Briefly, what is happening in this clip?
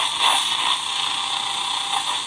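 Hiss and static from a Tecsun R9012 pocket radio's speaker while its AM broadcast band is hand-tuned between stations, with an irregular fluttering pulse in the noise and no clear station coming through.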